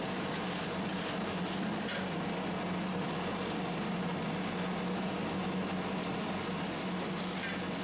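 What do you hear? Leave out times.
Sliced onions sizzling in hot oil in a large metal pot, stirred with a long metal ladle, over a steady low hum.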